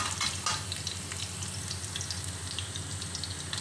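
Sliced garlic sizzling in hot oil in a stainless steel wok while being sautéed until golden brown. A few light clicks of the spatula against the wok come in the first second.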